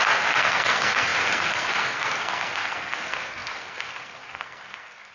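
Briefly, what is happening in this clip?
The last chord of a piano and chamber orchestra dies away in the hall's reverberation.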